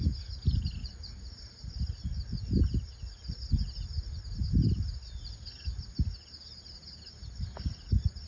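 Wind buffeting the microphone in uneven low gusts, over a steady high insect chirring and a few faint bird chirps.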